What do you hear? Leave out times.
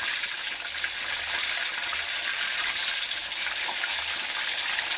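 Chicken pieces deep-frying in hot oil in a steel wok.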